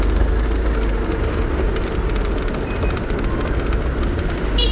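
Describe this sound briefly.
City traffic and road rumble from a car driving slowly through busy streets.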